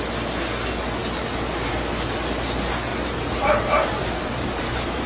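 A washcloth damp with rubbing alcohol rubbing along bicycle spokes in repeated short swishing strokes, wiping off oil and dirt. A brief high whine cuts in about three and a half seconds in.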